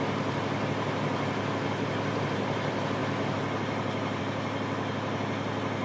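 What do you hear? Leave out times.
Caterpillar D6N dozer's diesel engine idling steadily, with a couple of short knocks.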